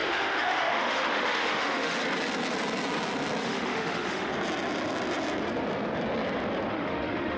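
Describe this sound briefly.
Jet noise from F-16 fighter jets making a fly-by.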